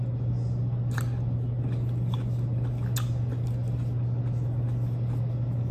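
A person chewing green grapes close to the microphone, with a few sharp mouth clicks, over a steady low hum.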